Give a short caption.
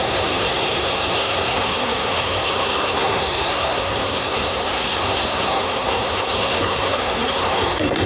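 Thick cucumber and tomato curry simmering in a pan with a steady bubbling sizzle.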